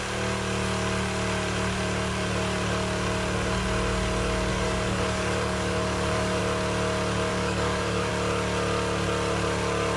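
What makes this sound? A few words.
drill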